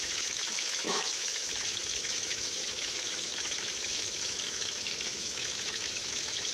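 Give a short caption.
Whole fish deep-frying in hot oil in a metal wok: a steady sizzle and crackle of bubbling oil.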